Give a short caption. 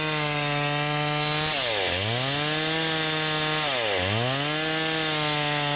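STIHL two-stroke chainsaw at high revs, rip-cutting lengthwise through a thick wooden plank.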